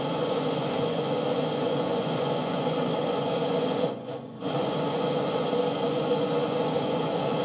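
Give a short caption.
Rim-straightening machine running steadily while an aluminium alloy wheel rim is worked on it, a constant mechanical hum with several steady tones.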